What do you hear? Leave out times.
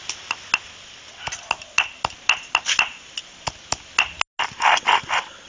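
Peeled ginger being pounded on a stone grinding slab (shil) with a stone pestle (nora): a series of sharp stone-on-stone knocks, several coming quickly one after another.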